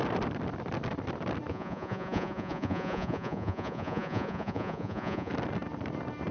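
MEMU electric train on the move: a steady rush of wind on the microphone over the rumble of the carriage, with many quick clicks and rattles from the wheels on the track.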